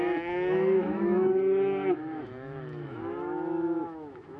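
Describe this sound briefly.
Herd of beef cows and calves mooing almost without a break, many calls overlapping one another.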